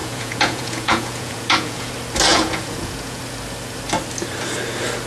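A small precision screwdriver turning a tiny screw into a plastic scale-model frame, giving a handful of sharp, irregular clicks and ticks. The loudest comes about halfway through.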